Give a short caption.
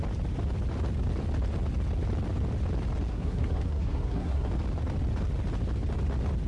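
Light helicopter's engine and rotor noise heard from inside the cabin in flight.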